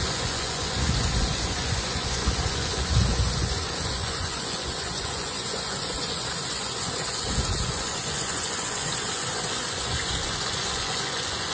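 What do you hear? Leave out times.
Wind buffeting the microphone in irregular low rumbling gusts over a steady rushing hiss.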